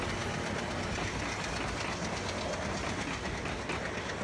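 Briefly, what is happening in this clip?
Indian Railways express passenger train passing close by at speed.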